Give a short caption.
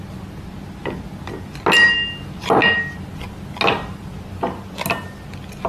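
Ice cubes set into glass tumblers with plastic tongs, knocking against the glass in a series of about eight clinks, the loudest leaving a short bright ring of the glass.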